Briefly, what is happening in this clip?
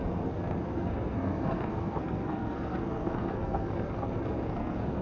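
Steady truck engine and road noise heard from inside the cab at highway speed.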